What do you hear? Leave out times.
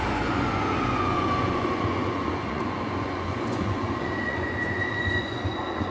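Two coupled EMR Regional Class 153 diesel railcars pulling away and fading into the distance. Steady rumble.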